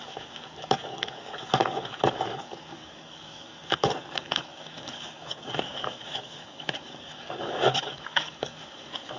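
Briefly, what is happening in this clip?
Handling noises from a small low-temperature-differential Stirling engine turned over by hand on a wooden table: irregular sharp clicks and knocks.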